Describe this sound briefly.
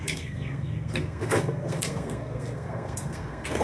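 Eating by hand: fingers mixing rice and mutton curry on metal plates, with scattered soft smacks and clicks from chewing and lips.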